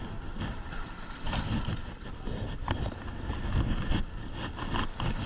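Wind buffeting a handheld camera's microphone, with rustling and clicks from a stringer rope being handled. A sharp click near the end, after which the noise drops off suddenly.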